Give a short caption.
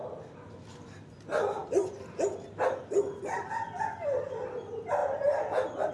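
Dogs barking over and over in runs of short calls, with brief quieter pauses between the runs.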